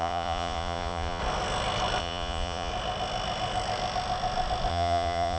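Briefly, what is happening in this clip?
Soviet 2TE10L diesel locomotive running as it moves slowly: a steady low diesel rumble with a steady whine on top. Its engine is a two-stroke opposed-piston 10D100.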